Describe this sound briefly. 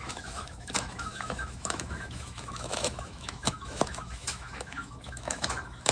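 White paper wrapping being torn and crinkled by hand as it is peeled off a potted plant, with irregular crackles and several sharper tears.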